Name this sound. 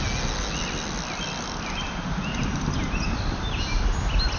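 wind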